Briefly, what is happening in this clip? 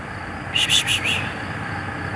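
Steady outdoor background hiss with a faint high steady whine.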